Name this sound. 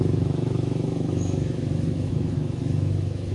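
engine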